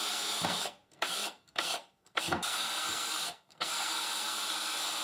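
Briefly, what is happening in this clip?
Power drill/driver driving long wood screws through pilot holes into 2x4 pine.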